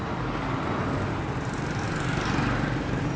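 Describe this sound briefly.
City street traffic: a steady hum of motorbikes and cars passing.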